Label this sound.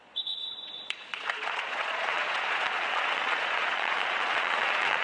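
crowd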